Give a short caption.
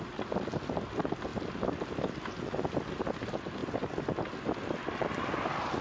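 Wind buffeting the microphone of a Garmin VIRB action camera on a bicycle riding at about 28 km/h. The rumble is steady and irregular.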